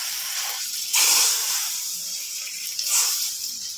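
Hot oil tadka with whole red chillies sizzling as it hits the kadhi: a steady hiss that surges loudly about a second in and again near three seconds.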